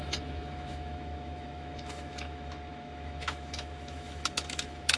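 Sailboat's inboard engine idling steadily: a low hum with a thin steady whine above it and scattered light clicks.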